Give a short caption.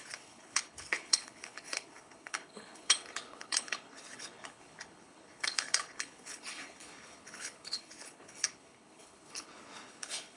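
Irregular light metallic clicks and clinks as chrome pushrod tubes and an S&S Quickee adjustable pushrod are handled and fitted between a Harley-Davidson V-twin's cylinder and lifter block.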